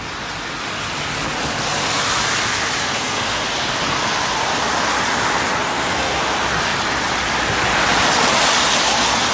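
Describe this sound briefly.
Road traffic passing on a wet road: the steady wash of tyres and engines.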